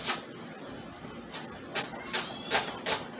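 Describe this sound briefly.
Chef's knife chopping a purple onion on a cutting board.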